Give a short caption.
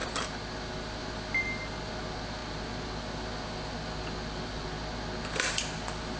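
Steady electrical machine hum in a welding shop.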